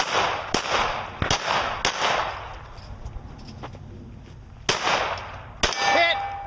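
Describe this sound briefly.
A semi-automatic pistol firing strings of quick shots, each a sharp crack with an echoing tail.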